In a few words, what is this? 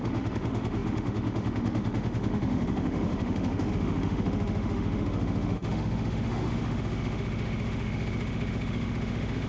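diesel engine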